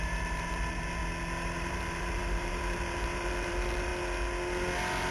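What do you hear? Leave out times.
In-car sound of a Skip Barber open-wheel race car's engine under full throttle, its pitch climbing steadily as the car accelerates.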